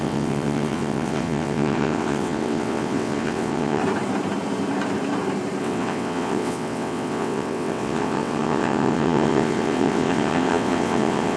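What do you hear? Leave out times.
Tractor engine running steadily under load while driving a tractor-mounted stone crusher over a stony farm track, with a constant dense rattle and grind of stone being crushed.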